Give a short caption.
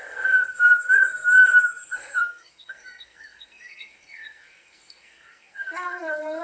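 A child's voice sings a tune in short phrases.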